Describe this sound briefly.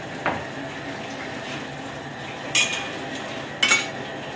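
Bakery work at a bread oven: over a steady background noise, a few sharp clanks and scrapes as the baker's long peel knocks against the oven mouth.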